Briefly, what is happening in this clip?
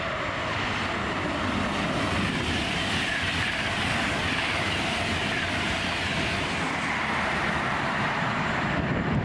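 High-speed passenger trains, an LNER Azuma among them, running through at line speed.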